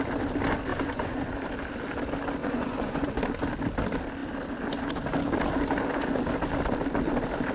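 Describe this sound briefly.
Enduro mountain bike ridden over a rough, stony dirt trail: tyres crunching on gravel and rock, with frequent clicks and rattles from the bike and a steady low hum underneath.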